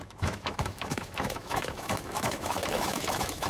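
Horse hooves clip-clopping as a horse-drawn carriage approaches, the hoofbeats growing louder over the first few seconds.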